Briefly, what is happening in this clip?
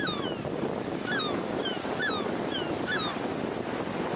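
Ocean surf washing in, a steady rush of waves.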